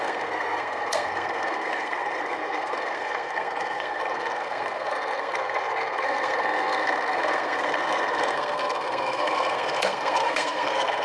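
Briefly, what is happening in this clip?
Remco Barracuda 578 toy submarine's battery-powered electric motor and gears whirring steadily as it runs on low batteries, with a few sharp clicks from the mechanism along the way.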